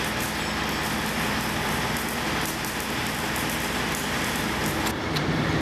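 Steady low machinery hum under a haze of noise, with faint scattered clicks and taps: the background of a truck and equipment repair shop.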